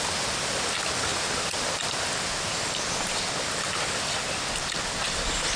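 Eating by hand: a few scattered sharp clicks and smacks of chewing and of fingers picking at rice and chicken on a banana leaf, over a steady outdoor hiss.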